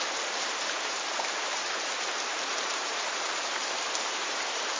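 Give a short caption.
Steady rain falling: an even hiss of many fine drops that holds level throughout.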